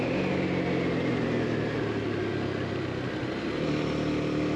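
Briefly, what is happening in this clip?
Motorcycle engine heard from the rider's seat, accelerating and shifting through the gears: its pitch climbs and drops back sharply at each shift, over a steady rush of wind.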